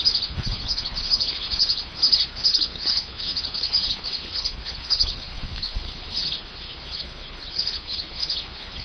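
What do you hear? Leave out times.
Small birds chirping faintly, with short high chirps following one another almost without pause. A few soft low thumps come in between.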